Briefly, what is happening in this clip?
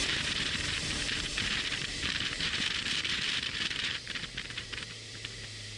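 Motorcycle ride heard from the bike: wind rushing over the microphone with the engine running underneath.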